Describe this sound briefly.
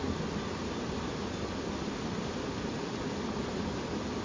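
Waterfall running steadily: a constant, even rush of falling water with no breaks.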